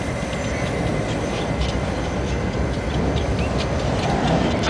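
Freight train of autorack cars rolling past on the track below: a steady rumble of wheels on rail with light, irregular clicking.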